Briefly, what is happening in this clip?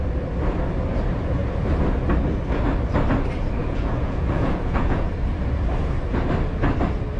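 Moscow Metro Moskva-2020 train running through the tunnel, heard from inside the car: a steady loud rumble.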